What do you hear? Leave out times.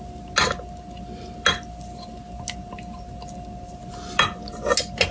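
Spatula and bowl knocking and scraping against the mini rice cooker's nonstick pot as egg mixture is scraped in and spread: about a dozen light, separate knocks and clinks, with a faint steady hum underneath.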